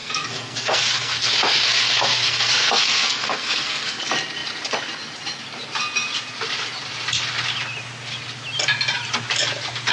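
An old television set being switched on and tuned: knob clicks, a steady low hum and a hiss of static, with a few light knocks.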